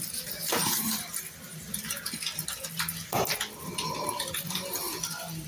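Small handling noises from crafting: a few sharp clicks and light taps as a plastic picking tool and a sheet of self-adhesive pearls are handled on a cutting mat and card, the loudest click about three and a half seconds in.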